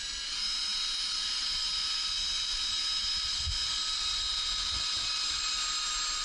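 Cordless drill running with a wire brush wheel in its chuck: a steady high motor whine that gets louder about half a second in.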